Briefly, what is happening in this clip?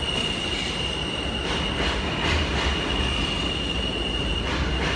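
New York City Subway J train of R160A cars departing and running past, with a low rumble, clacking wheels and high steel-wheel squeal that shifts in pitch.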